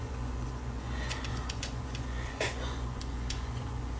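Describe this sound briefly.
Scattered light clicks and taps of a CD player's plastic tray-loading mechanism being handled while a new rubber drive belt is fitted over the motor pulley, over a steady low hum.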